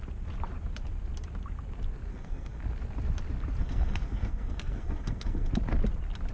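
Mountain bike being ridden along a dirt trail: a steady low rumble of wind and ride noise on the microphone, with many scattered clicks and rattles from the bike.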